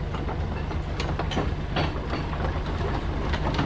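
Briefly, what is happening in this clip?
Excavator running and travelling on its tracks: a steady engine drone under irregular clatter and clanking from the tracks and undercarriage.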